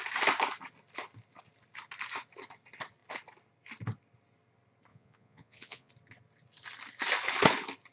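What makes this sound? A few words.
foil wrapper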